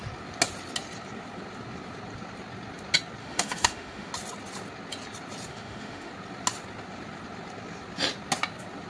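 A serving spoon clinking against a plate and pot as meat curry is dished out: scattered sharp clinks, bunched about three and a half seconds in and again near the end, over a steady low hum.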